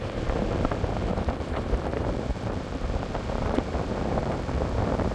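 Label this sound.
traffic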